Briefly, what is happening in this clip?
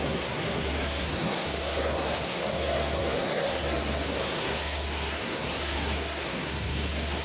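High-pressure washer wand spraying water onto a truck's chassis and tyres: a steady, loud hiss of spray.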